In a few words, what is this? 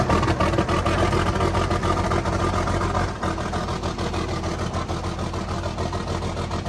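loader engine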